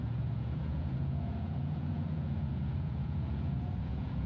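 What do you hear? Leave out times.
Mercedes-Benz O405G articulated bus on the move, heard from inside the passenger cabin: a low diesel engine drone with road noise.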